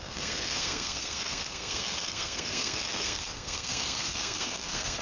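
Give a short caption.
Dry grass rustling and crinkling as it is twisted and pulled apart by hand into a tinder bundle, with a few sharp snaps of stems.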